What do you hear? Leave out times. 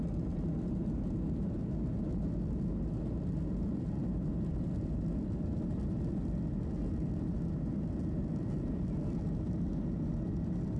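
Boeing 737-800 heard from the passenger cabin during its takeoff roll and climb-out: its CFM56-7B turbofan engines at takeoff thrust, a loud, steady, deep rumbling noise that stays level throughout.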